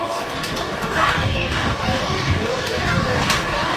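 Children's and spectators' voices calling out and shouting over one another at a youth football match, with no words standing out and one rising call about a second in.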